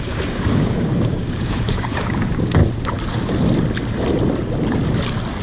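Wind buffeting the microphone in a steady low rumble, with the swish and splash of a kayak paddle dipping into the water on alternate sides. A sharp knock stands out about two and a half seconds in.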